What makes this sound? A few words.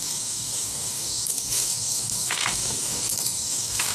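gravel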